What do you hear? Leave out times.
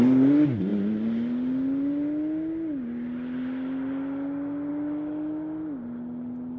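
Porsche 911 Turbo S twin-turbo flat-six launching at full throttle and pulling away, its pitch climbing and dropping back with each quick upshift as it fades down the track.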